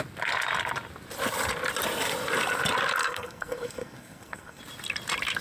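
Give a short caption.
Handfuls of soaked chana dal being scooped by hand and dropped into a steel bowl, the wet lentils rattling and scraping on the metal in a few separate spells.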